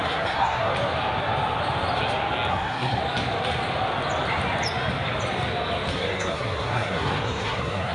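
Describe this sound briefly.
Volleyballs bouncing and being struck on the sport courts of a large, echoing hall, over a steady babble of many voices.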